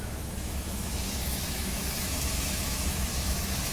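Sofrito of onion, carrot, leek, garlic and tomato sizzling in a pan over a gas burner, the sizzle growing brighter about a second in. Under it runs the steady low rumble of a kitchen extractor hood.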